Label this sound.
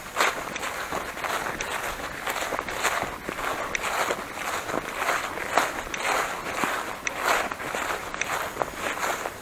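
footsteps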